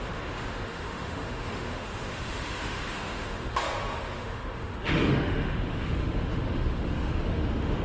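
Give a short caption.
Steady machinery rumble and hum inside a large metal building.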